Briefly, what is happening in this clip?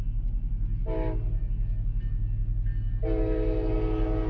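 Union Pacific freight locomotive's multi-chime air horn sounding the crossing signal.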